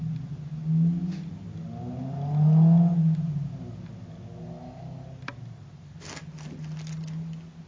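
An engine running, its pitch and loudness rising and then falling off about two and a half seconds in, as with a vehicle revving or passing. A few short sharp scrapes or clicks come near the end.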